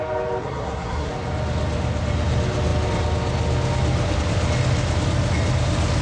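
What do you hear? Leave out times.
Grade-crossing warning bell ringing while an approaching Norfolk Southern freight, led by a GE C40-9W diesel locomotive, sounds its multi-note air horn in long blasts.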